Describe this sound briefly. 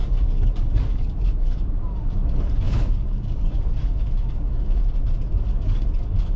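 Steady low rumble of a motorhome's engine and tyres heard inside the cab while driving, with scattered clicks and rattles.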